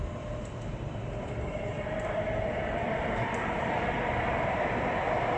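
Alstom Metropolis C751A metro train pulling away and gaining speed, heard from inside the car. A traction-motor whine comes in about two seconds in and climbs slightly in pitch, over a low rumble of wheels on rail that grows steadily louder.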